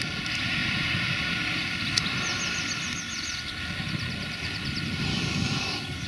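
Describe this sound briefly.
John Deere 6930 tractor's six-cylinder diesel engine running steadily under ploughing load, a faint, even drone. Small birds chirp in short runs over it several times.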